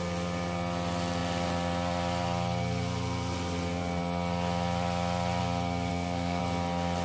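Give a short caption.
Sumo backpack brush cutter's two-stroke engine running steadily at cutting speed while trimming grass.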